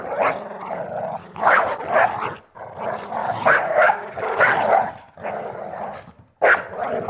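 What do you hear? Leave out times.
A group of young dogs barking and yipping over one another, short barks coming in quick runs with brief pauses between.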